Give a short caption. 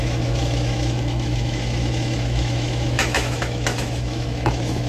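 Steady low hum with an even hiss over it, the background of food frying in a kitchen.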